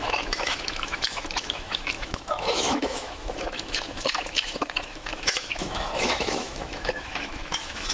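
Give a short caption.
Close-miked eating: wet chewing and slurping of soft food taken from a metal spoon, with the spoon clinking and scraping against a stainless-steel bowl. The sounds come in a run of clicks and smacks.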